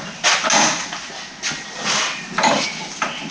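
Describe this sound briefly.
Scattered light clinks and knocks of tools and metal parts being handled.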